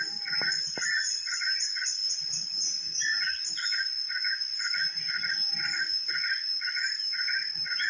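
Insects chirping in a regular rhythm, about two to three chirps a second, over a steady high-pitched drone. Underneath, faint low churning from a top-loading washing machine washing, with no groan or howl.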